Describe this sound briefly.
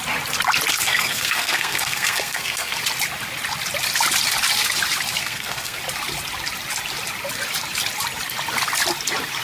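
Shallow stream trickling and running over rocks, with irregular small splashes as a Chesapeake Bay Retriever wades and paws in the water.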